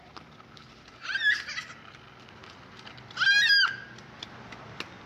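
A young child's high-pitched squeals: two short ones about two seconds apart, the second louder.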